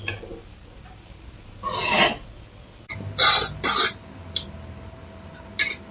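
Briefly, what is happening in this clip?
Metal spoon stirring a thin spice liquid in a small pan, with scattered clinks and short scrapes against the pan's sides and bottom.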